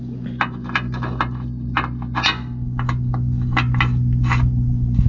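Sharp metallic clicks and clinks as a quarter-inch steel plate with welded nuts is worked by hand into a hole in a pickup truck's frame cross member. They come in a quick irregular series, over a steady low hum.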